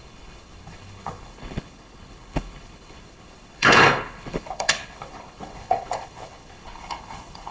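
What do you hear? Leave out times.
Needle-nose pliers and a screwdriver working the screws of a rusty metal Tonka toy racing car.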